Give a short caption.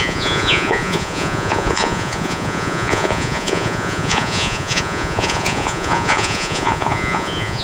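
Small metal clicks and taps of a screwdriver working the retaining clip on the parking brake lever pin of a rear drum brake shoe, prying it open. The clicks are faint and irregular, scattered throughout.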